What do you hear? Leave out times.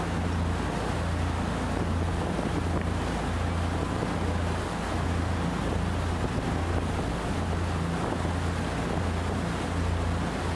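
Cruise boat underway: its engine gives a low, pulsing drone beneath a steady rush of water and wind noise on the microphone.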